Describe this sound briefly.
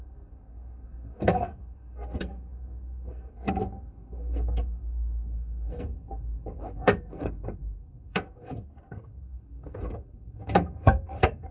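A VW T3/Vanagon's 025 Motorsport 711 gear shifter and its linkage being worked through the gears, giving sharp metal clicks and clunks, some single and some in quick runs, over a low steady rumble.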